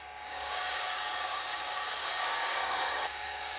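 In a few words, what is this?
wood lathe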